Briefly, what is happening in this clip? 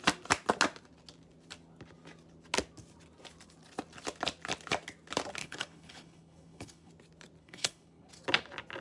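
A deck of oracle cards being shuffled by hand.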